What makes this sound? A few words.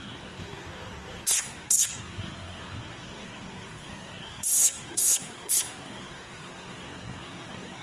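dog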